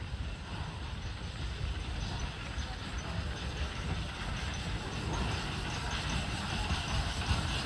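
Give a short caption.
The steam locomotive Torch Lake approaching along the track, its running sound growing steadily louder as it nears.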